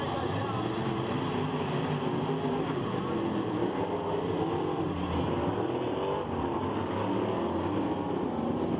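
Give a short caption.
A pack of V8 dirt-track race cars running at race pace, a loud steady din of engines whose pitch keeps rising and falling as drivers accelerate and lift through the turns.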